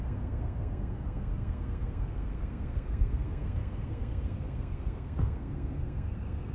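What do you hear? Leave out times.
Steady low rumble of road traffic.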